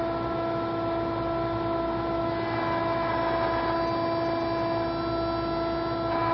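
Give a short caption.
Rockwell pin router running at speed with a steady high-pitched whine while its bit plows a groove in a wooden workpiece.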